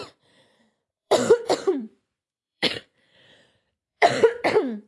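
A person coughing repeatedly: short single coughs and two double coughs, separated by silences.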